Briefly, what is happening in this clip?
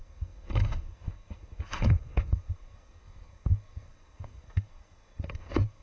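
Irregular knocks and thumps from an action camera being jostled as it moves, over a low rumble.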